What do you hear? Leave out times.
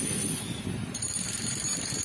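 Road traffic on a busy road: cars going by one after another, their engines and tyres making a steady rumble that swells as each passes.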